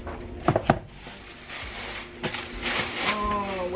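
Groceries being handled on pantry shelves: two sharp knocks a little under a second in, another knock later, and rustling of packages in between.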